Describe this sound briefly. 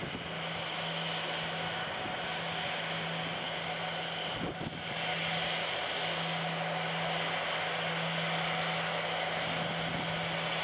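Four CFM56 turbofan engines of an Airbus A340-300 running at taxi power.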